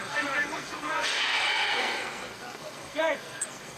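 A loud breathy exhale close to the microphone, about a second in, rising quickly and fading over about a second and a half, with distant players' shouts around it.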